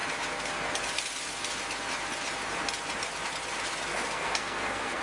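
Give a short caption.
Scrap-metal shredding and conveyor machinery running: a loud, dense grinding and rattling of metal scrap.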